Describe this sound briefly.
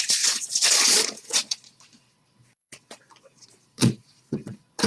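Trading-card pack wrappers crinkling and tearing open, with a run of sharp clicks in between as the cards are flicked through one at a time.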